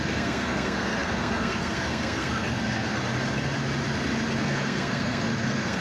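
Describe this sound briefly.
Loaded coal train passing close by.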